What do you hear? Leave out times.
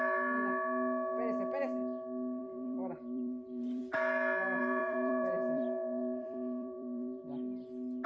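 A bell rung by hand with a rope.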